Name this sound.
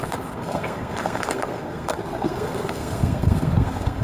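ambience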